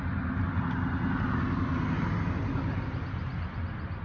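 Rumble of a road vehicle going by, swelling over the first couple of seconds and easing off near the end.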